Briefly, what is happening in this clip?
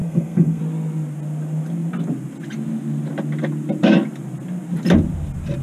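A boat motor running with a steady low hum, with scattered sharp knocks and clatter on the boat as a bass is handled.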